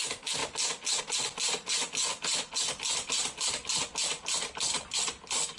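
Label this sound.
ratchet wrench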